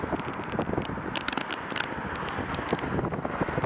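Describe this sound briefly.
Wind buffeting the camera's microphone in irregular gusts over steady road and traffic noise, recorded while moving along a road.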